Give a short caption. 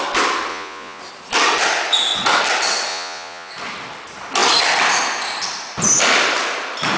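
A squash rally.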